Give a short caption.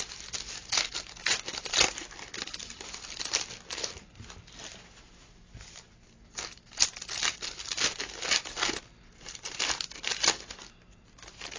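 Plastic wrapping on trading card packs being torn open and crinkled by hand, in irregular bursts with short lulls.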